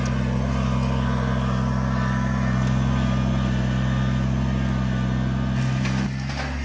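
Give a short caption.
Kubota BX23S compact tractor's three-cylinder diesel engine running steadily.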